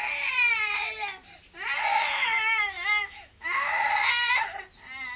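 Baby crying in three long, wavering wails with short breaths between them, then a shorter, weaker cry near the end.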